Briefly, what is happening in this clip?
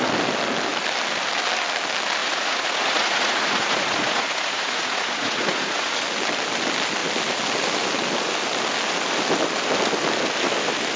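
A steady roar of storm surf breaking on the beach, mixed with rain, during a hurricane.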